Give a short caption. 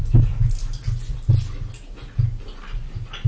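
Chewing of crispy fried chicken and fries close to a microphone: irregular soft low thumps with a few sharp clicks.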